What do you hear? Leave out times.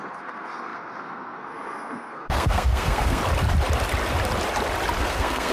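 Creek water running steadily around a wading angler.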